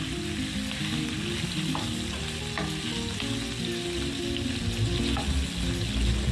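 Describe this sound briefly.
Pork belly cubes sizzling steadily as they pan-fry in hot oil in a wok.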